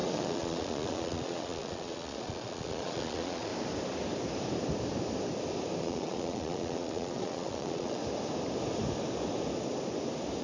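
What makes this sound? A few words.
ocean waves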